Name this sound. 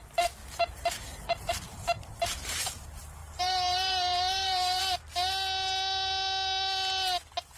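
metal detector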